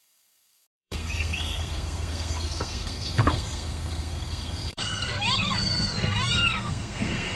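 Silent at first, then a low steady hum with one sharp click. After a sudden cut about four and a half seconds in, young kittens mewing: many short, high-pitched rising-and-falling mews, several a second.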